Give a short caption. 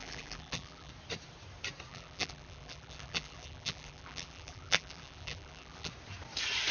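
Scattered sharp clicks and knocks of split bamboo strips being handled and tied onto a curved bamboo frame.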